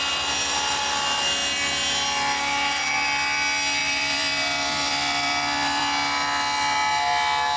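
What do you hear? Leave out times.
Table saw running and cutting a miter through a curved wooden molding that is fed slowly by hand, a steady sound throughout.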